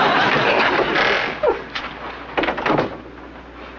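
Laugh-track laughter that dies away over the first second or so, then a door opening about two and a half seconds in.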